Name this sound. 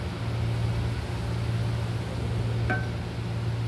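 workshop hum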